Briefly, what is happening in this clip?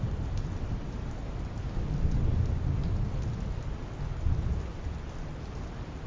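Steady rain with thunder rumbling low beneath it.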